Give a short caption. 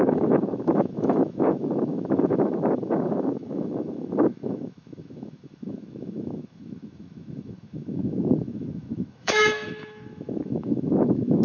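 Gusty wind buffeting the microphone.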